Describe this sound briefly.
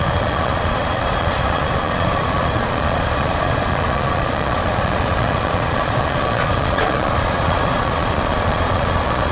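Fendt 936 tractor's six-cylinder diesel running under load while pulling a working Grimme SE 150-60 twin-row potato harvester: steady engine and machinery noise with a high steady whine, growing gradually louder.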